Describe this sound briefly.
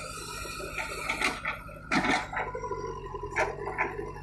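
A JCB backhoe loader's diesel engine runs steadily while its backhoe bucket digs and loads stony soil.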